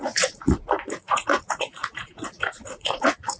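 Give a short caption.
Close-miked eating of rice with stink beans and boiled vegetables: crunching bites and wet chewing, many quick strokes in a row, with a few louder crunches.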